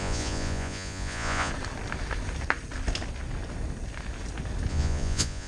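Mountain bike riding fast down a dirt forest trail: a steady rumble of tyres on the ground and wind on the microphone, broken by a few sharp clicks and rattles from the bike over bumps, the sharpest about five seconds in.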